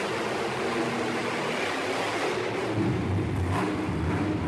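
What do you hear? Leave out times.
Monster truck engine running loud and revving.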